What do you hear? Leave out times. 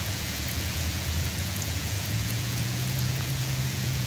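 Steady rain falling, an even hiss across the whole range.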